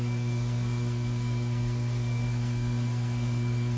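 Steady low electrical hum with a few faint higher tones held over it, the background hum of an old film soundtrack; no other sound.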